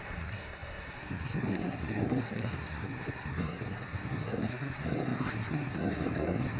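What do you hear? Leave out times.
John Deere 5405 tractor's diesel engine running steadily as the tractor pulls an implement across the field toward the listener.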